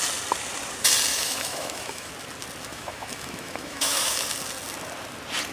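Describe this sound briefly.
Chicken thigh grilling on a bamboo spit over charcoal embers: juices sizzle in three brief hissing bursts that flare up and fade.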